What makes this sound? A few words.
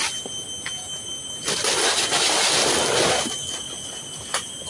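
tarp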